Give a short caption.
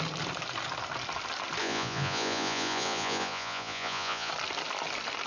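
Chicken pieces deep-frying in hot oil in a stainless steel pot: a steady sizzle.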